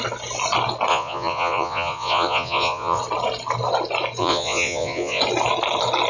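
Brown stew chicken simmering in a pot, its gravy bubbling faintly with small pops and crackles, over a low steady hum.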